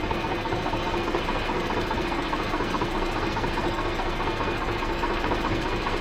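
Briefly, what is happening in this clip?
Diesel engine of a JCB 3DX backhoe loader running steadily under load as the backhoe digs and swings soil into a tractor trolley.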